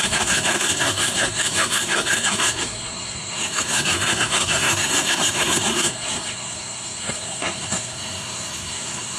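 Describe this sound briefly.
Wood being sawn by hand.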